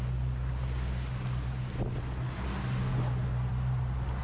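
Small boat's 40 hp outboard motor running steadily underway, a constant low hum, with water rushing along the hull and wind buffeting the microphone.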